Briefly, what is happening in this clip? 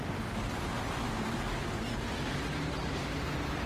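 Steady city street traffic noise, with the low hum of a motor vehicle engine running underneath.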